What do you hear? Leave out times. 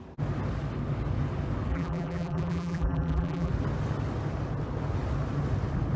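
A boat under way: a steady low engine hum with wind buffeting the microphone and water rushing past.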